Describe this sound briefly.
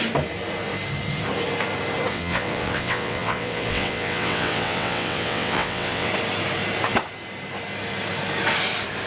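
Numatic Henry Turbo cylinder vacuum cleaner running steadily with a constant hum and whine, its suction hissing as the floor tool works over stair carpet. The hiss rises and falls several times, and there are a few light knocks of the tool.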